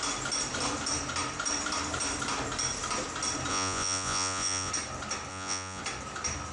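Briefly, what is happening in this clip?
Apron handwheel of a freshly reassembled VDF V630 lathe being spun by hand.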